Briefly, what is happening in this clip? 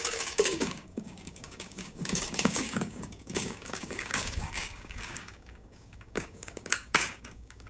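Handling noise from a Fitkit plastic shaker bottle: irregular rustling, scraping and clicking of the bottle, its lid and mixer rod.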